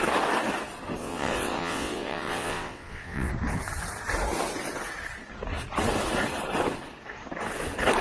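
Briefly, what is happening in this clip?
Skis and poles working on packed snow.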